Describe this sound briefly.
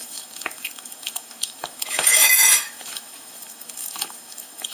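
Wooden spoon stirring wet, sticky rice in a glass mixing bowl: light knocks and scrapes against the glass.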